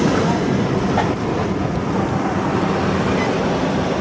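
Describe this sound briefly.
Vintage Melbourne W2-class streetcar running along the street track, heard from aboard another tram.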